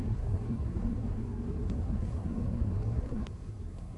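Honda Odyssey RB3 minivan driving, heard inside the cabin: a steady low rumble of engine and road noise. A brief sharp click comes about three and a half seconds in, after which the rumble is slightly quieter.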